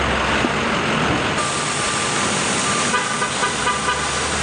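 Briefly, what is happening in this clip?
City transit buses running in street traffic.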